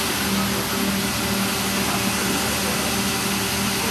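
Steady machinery hum of a plastic injection moulding machine and its auxiliary equipment running, a constant low drone with a faint hiss above it.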